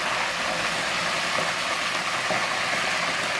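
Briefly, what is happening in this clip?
Two whole mojarra fish frying in hot oil in a frying pan: a loud, steady sizzle as they are turned with metal tongs.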